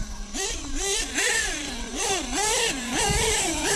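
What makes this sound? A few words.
nitro RC engine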